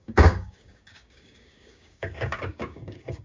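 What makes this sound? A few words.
dishwasher salt cap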